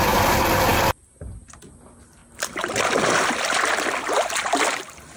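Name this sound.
hose water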